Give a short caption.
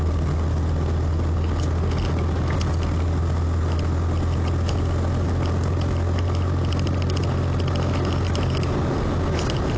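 Car driving along a wet road, heard from a camera mounted on the outside of the car: a steady low drone of engine and road noise with scattered small ticks and crackles throughout.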